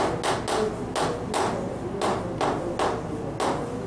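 Chalk tapping against a chalkboard while a line of characters is written: about ten short, sharp taps over four seconds, unevenly spaced, one per stroke.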